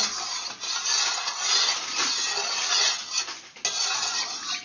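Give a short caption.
Metal spoon stirring salt and sugar into water in an enamel bowl to dissolve them for pickling brine, scraping and swishing against the bowl's bottom and sides.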